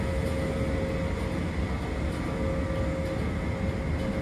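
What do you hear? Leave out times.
Westinghouse escalator with a Baldor drive motor running steadily while being ridden down: a continuous low mechanical rumble with a steady hum.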